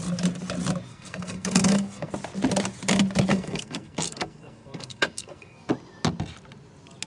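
Ribbed plastic snorkel air hose scraping and creaking as it is worked into place among the engine-bay parts. This is followed by a run of sharp separate clicks from a screwdriver on a worm-drive hose clamp.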